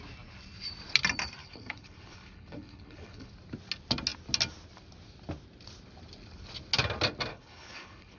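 A fishing boat's engine runs with a steady low hum under a series of sharp knocks and clatters as a landing net with a fish is swung over the rail and dropped onto the deck. The loudest knocks come in a cluster shortly before the end.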